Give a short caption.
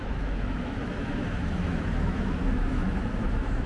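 Night city street ambience: a steady low traffic rumble.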